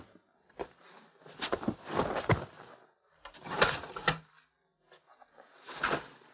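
Wooden knocks, bumps and rustling as a storage bed's hinged wooden lid is lifted and bedding and clothes are handled, several separate bursts rather than one steady sound.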